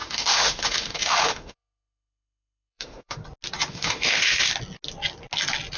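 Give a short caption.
Foil wrapper of a Panini football card pack crinkling and tearing as it is handled and opened by hand, in short spells of crackly rustling with silent gaps between them.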